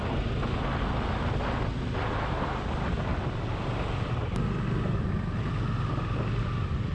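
Bajaj Dominar 400's single-cylinder engine running steadily at low road speed, with wind buffeting the action camera's microphone.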